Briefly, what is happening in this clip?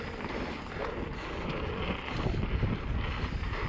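Santa Cruz Megatower enduro mountain bike descending a rough trail at speed: steady wind buffeting the microphone over tyre noise on dirt and rock, with frequent short knocks and rattles from the bike.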